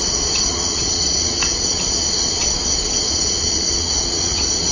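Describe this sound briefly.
Steady chorus of insects, crickets or similar, making a continuous high, finely pulsing buzz.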